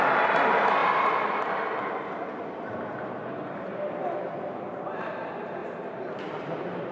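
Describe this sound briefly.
Table tennis ball ticking off paddles and table in short rallies, over steady chatter and calls from people in the hall.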